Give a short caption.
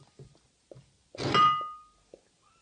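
A metal spoon scraping and clinking in a ceramic bowl and a dog licking food off it, in short bursts.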